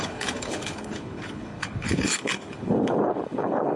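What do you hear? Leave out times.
A metal chimney mounting bracket and small screws handled against a stainless-steel chimney pipe: scattered clicks, clinks and knocks.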